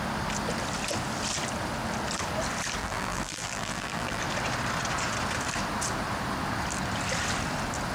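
River water lapping and sloshing against a small craft, with irregular small splashes over a steady rush.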